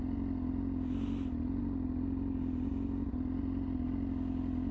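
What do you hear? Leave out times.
Yamaha R6's inline-four engine through an SC Project exhaust, running at steady revs with its pitch holding nearly level, without any big rev rises or drops.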